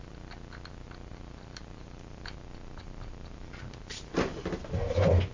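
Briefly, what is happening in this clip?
Scattered small clicks and knocks of parts on a chainsaw's top being handled and fitted by hand.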